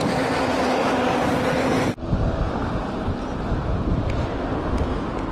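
Road traffic: a vehicle engine running with a steady hum over road noise. About two seconds in this cuts off suddenly, and a lower, rougher background rumble follows.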